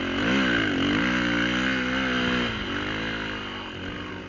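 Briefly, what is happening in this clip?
Off-road vehicle engine revving up and down under throttle while climbing sand, heard close to the rider.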